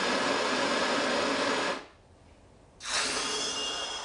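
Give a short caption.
Handheld gas torch flame hissing steadily as it heats the steel locking ring on the bayonet's socket until it glows.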